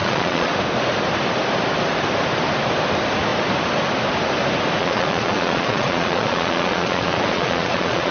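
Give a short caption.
Waterfall rushing: a steady, even hiss of falling water at close range, unchanging in level throughout.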